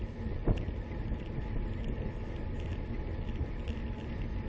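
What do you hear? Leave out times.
Wind rushing over the microphone of a camera on a bicycle ridden on asphalt, with steady low rumble from the road.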